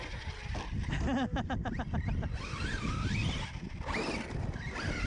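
Large 8S electric RC trucks driving over dirt. Their brushless motors whine, rising and falling in pitch with the throttle, over a steady low rumble.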